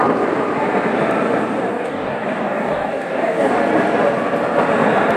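Steady background hubbub with indistinct voices mixed in, without clear pauses or distinct events.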